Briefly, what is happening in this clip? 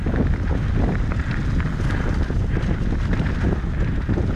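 Wind buffeting the microphone on a fast mountain-bike descent, a steady low rush mixed with the tyres running over dry, loose dirt. Scattered short clicks and rattles come from the bike jolting over the rough trail.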